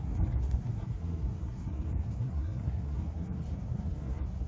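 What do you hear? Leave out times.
Steady low rumble of an ITX-Saemaeul electric multiple-unit train running along the line, heard from inside the passenger cabin, with a few short clicks scattered through it.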